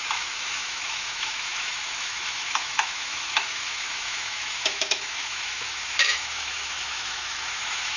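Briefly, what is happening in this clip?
Ground pork, diced potatoes and bell peppers sizzling in a frying pan while a metal spoon stirs, clicking and scraping against the pan.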